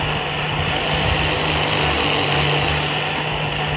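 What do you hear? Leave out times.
Angle grinder with a cup brush running and scrubbing rust off a steel blade.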